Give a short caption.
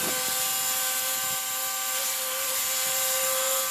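Ryobi electric pressure washer running under load: a steady motor and pump whine over the hiss of the spray on the pavers.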